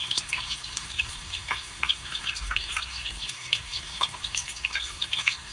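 Pork belly frying in hot oil in a nonstick pan: the oil sizzles with many small, irregular pops and crackles.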